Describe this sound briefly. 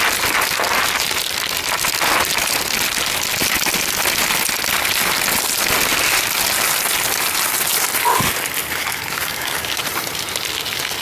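A bicycle moving over a loose gravel-and-sand dirt track: a steady crunching, rattling noise with many small knocks, mixed with rubbing from the jostled handheld camera.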